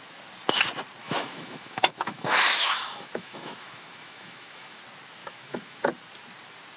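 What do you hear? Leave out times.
Scattered clicks, taps and knocks from a hand working a car's interior fittings: the centre console lid, the controller and the trim panels.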